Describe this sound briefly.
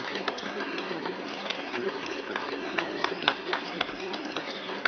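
Liquid poured in a thin stream from a glass beaker into a plastic bucket of effluent and stirred with a plastic pipe, with many small splashes and knocks. A steady machine hum runs underneath.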